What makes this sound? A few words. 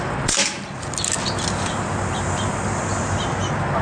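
BB gun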